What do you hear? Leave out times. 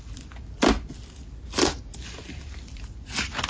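Thick clay slime being squeezed, folded and pressed by hand, giving irregular clusters of sharp pops and crackles as trapped air bubbles burst, with brief pauses between handfuls.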